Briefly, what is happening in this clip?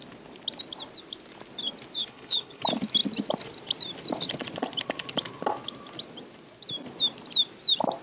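Newly hatched Icelandic chicks peeping in runs of short, high chirps, with the broody hen's low clucks scattered among them.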